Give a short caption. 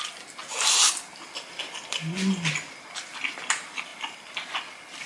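Close-miked chewing of sauced, crispy fried chicken: many small wet mouth clicks.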